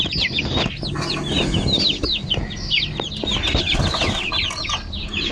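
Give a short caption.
A flock of half-grown chicks peeping: a dense, steady stream of short, high, falling cheeps, with scattered sharp taps among them.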